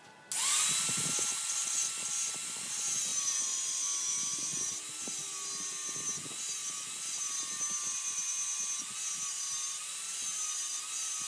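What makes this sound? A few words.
angle grinder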